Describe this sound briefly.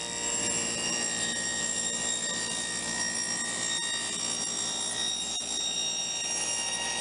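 Table saw running and cutting a dado groove in plywood drawer sides, the blade whining steadily.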